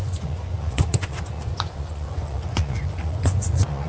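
Scattered light taps and knocks of a soccer ball being touched and played on grass during a dribbling drill, over a steady low rumble.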